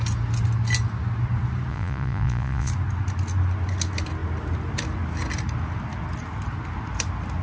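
Metal clinking and rattling as a blower motor's mounting band and its bolt are handled and fitted, a string of sharp clicks at uneven intervals, over a steady low hum.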